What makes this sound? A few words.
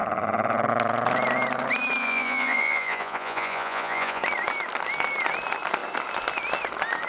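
applause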